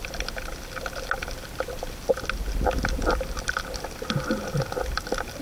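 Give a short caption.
Underwater ambience picked up by a camera moving over a reef: a steady low wash with scattered clicks and crackles.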